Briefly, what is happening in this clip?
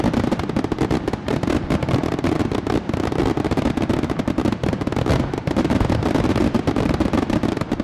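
Fireworks barrage: a dense, unbroken rapid fire of bursts and bangs, loud and without a pause.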